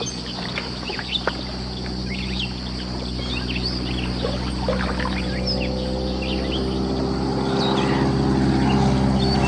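Swamp ambience of a steady insect chorus with scattered bird chirps, under the drone of a motor engine that grows louder, peaks a couple of seconds before the end, then begins to fade.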